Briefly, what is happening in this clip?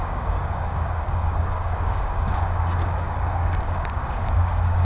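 Wind rumbling on the microphone of an outdoor handheld recording.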